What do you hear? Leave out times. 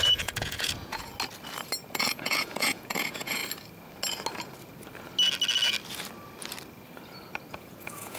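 Metal detector signal tones sounding over a buried target.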